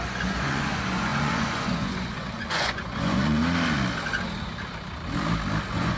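Suzuki Vitara's 1.9 turbo-diesel engine revving up and down in low-speed off-road driving, with one clear rise and fall in revs about three and a half seconds in. A sharp knock from the vehicle is heard about two and a half seconds in.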